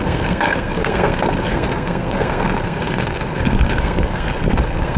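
Wind and road noise on a bicycle-mounted camera while riding, with a few sharp knocks or rattles, the loudest about half a second in and another near the end.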